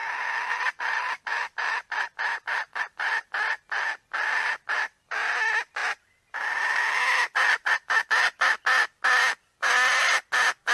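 Recorded chicken calls: a short rising squawk, then a rapid run of short harsh clucks and squawks, about three or four a second, separated by clean cut silences, with a longer unbroken stretch of calling about six seconds in.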